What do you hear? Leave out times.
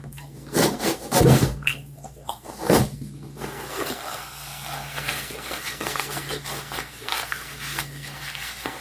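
Biting and chewing crispy chicharon bulaklak (deep-fried pork mesentery).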